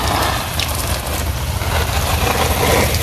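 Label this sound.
hose spray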